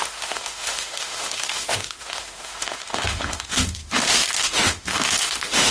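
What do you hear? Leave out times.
Crunchy slime smoothie of old slimes full of foam beads being squeezed and pressed by hand.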